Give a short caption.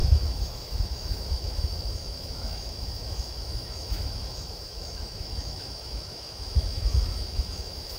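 Steady high chirring of insects, with a low rumble underneath and a few faint knocks.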